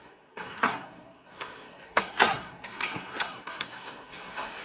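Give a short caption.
Handling of unpacked kayak-mount parts on a wooden floor: a series of sharp knocks and clatter from the aluminum arm and plastic pieces, with two longer stretches of scraping and rustling as the cardboard box is moved.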